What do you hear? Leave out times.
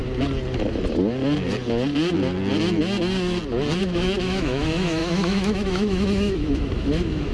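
Motocross bike engine revving hard and falling back over and over as the rider opens and closes the throttle through the track's straights and turns, heard from the rider's helmet.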